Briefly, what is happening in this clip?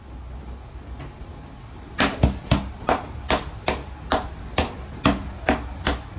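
Sharp taps of a cat's paws striking a glass pane as it bats at a hand on the other side. Three taps come first.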